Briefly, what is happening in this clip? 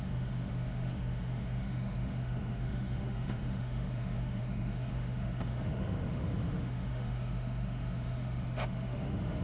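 Heavy construction machinery engines running in a steady drone, the tone shifting a few times as the load changes.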